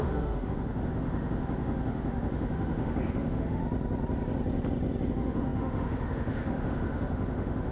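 Honda VFR750 Interceptor's V4 engine running steadily at low revs, the pitch holding even throughout.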